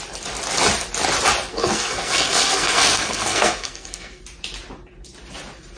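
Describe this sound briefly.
A clear plastic parts bag full of plastic building bricks, crinkling and rustling as it is opened and handled, with the loose bricks shifting and knocking inside.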